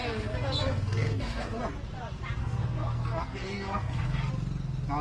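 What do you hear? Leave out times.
Busy market ambience: several people talking in Khmer close by, over a steady low engine hum that drops away briefly mid-way and comes back.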